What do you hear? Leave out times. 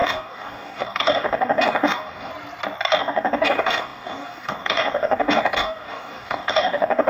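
Amplified homemade metal sound box (a Klangkasten of springs, rods and a ball on a metal tray) rattling and clinking metallically.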